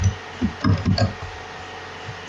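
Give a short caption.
Computer keyboard typing.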